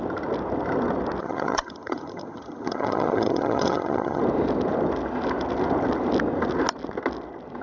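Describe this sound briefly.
Wheels rolling steadily on a cracked asphalt path, with road and wind noise and a few sharp clicks. The noise drops away briefly several times.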